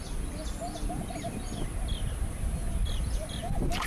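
Pondside outdoor ambience: many small birds chirping, a steady high-pitched insect buzz, and wind rumbling on the microphone. A short sharp swish sounds near the end.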